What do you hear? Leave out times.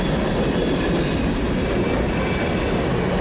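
Empty open-top hopper cars of a unit train rolling through a curve. Their steel wheels squeal against the rail in high tones that shift and come and go over a steady rolling rumble.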